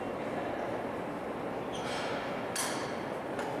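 Steady background noise of a large indoor exhibition hall, with a brief sharp hiss-like noise a little under three seconds in.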